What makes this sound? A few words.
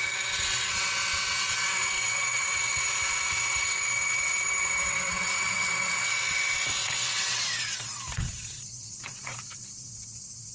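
rotary tool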